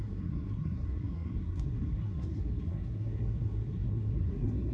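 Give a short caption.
Boeing 737 cabin noise on the descent to landing: a loud, steady low rumble of the engines and airflow heard from a window seat.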